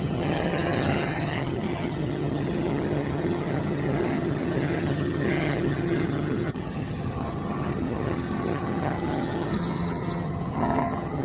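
Honda Grom mini motorcycles' small single-cylinder engines running hard and revving up and down through wheelies. The sound cuts abruptly to another bike about six and a half seconds in.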